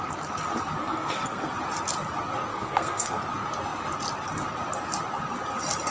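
Hands squeezing and shaping a wet mix of grated bottle gourd and gram flour into balls: faint squishing with a few soft clicks, over a steady faint hum.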